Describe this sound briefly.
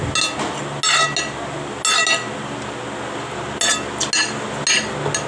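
Metal spoon clinking against a plate while scooping food.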